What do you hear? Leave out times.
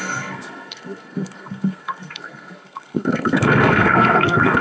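Scuba diver breathing through a regulator underwater.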